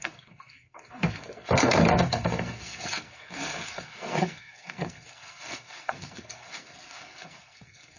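Seawater splashing and sloshing against the side of a boat as a weighted cylinder on a handline is lowered into the sea, with the loudest splash about a second in.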